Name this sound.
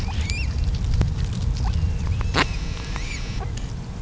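duck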